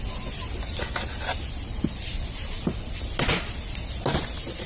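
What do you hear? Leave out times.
Chickens clucking and peeping on and off, with many short high calls. Several sharp clinks and knocks come from a knife and steel bowls on a table.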